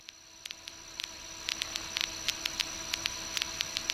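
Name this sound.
intercom static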